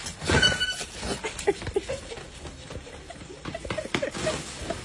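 Hand trucks loaded with boxes rolling and rattling over a hard store floor, with scattered knocks and clatter.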